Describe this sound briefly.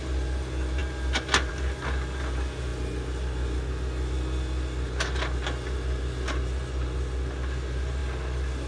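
Diesel engines of hydraulic excavators, a Komatsu among them, running steadily under load while digging, with a few sharp clanks.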